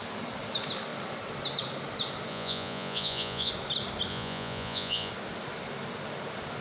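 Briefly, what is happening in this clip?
Baby chicks peeping.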